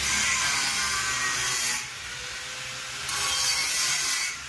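Electric cutting grinder (angle grinder) running with a steady motor whine, its disc cutting into material under load twice: a loud grinding hiss for nearly two seconds, a pause, then again for just over a second.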